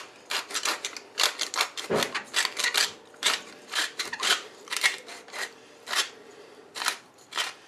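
Hand pepper grinder being twisted over a pot of stew: a long run of short, crunchy grinding strokes, two or three a second.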